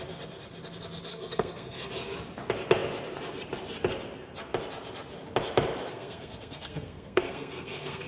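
Chalk writing on a chalkboard: a steady scratching of the strokes, broken by frequent sharp taps as the chalk strikes the board.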